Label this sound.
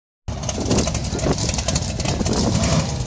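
stock car engine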